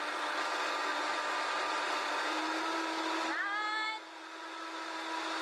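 Vitamix Professional Series 500 blender with a 2-peak-horsepower motor, spinning half a jar of water at high speed: a very loud, steady whirring. Just past halfway a brief rising whine is heard, then the level drops and climbs back as the speed dial is turned.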